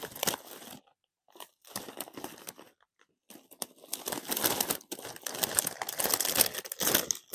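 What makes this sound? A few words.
chip bag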